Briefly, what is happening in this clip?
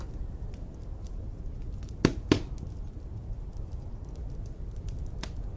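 Wood fire crackling in a fireplace, with scattered sharp pops.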